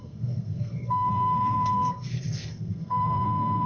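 A bedside medical-equipment alarm beeping a steady high tone, about one second on and one second off. There is a brief rustle about two seconds in.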